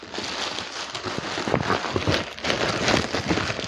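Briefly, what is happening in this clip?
A plastic courier mailer bag crinkling and rustling with small crackles as it is opened by hand and worked off a shoebox.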